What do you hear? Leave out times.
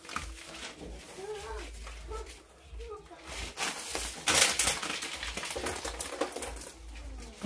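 Scuffling and rustling as a young Southern African python is pulled out from behind plastic roof underlay.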